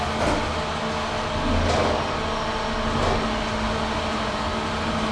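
Elevator running: a steady electric hum over a low rumble, with a few faint knocks.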